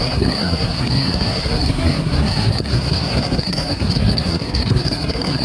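Wind buffeting the microphone over the low rumble of a BMW flat-twin boxer motorcycle riding at road speed, with a thin, steady high whine throughout.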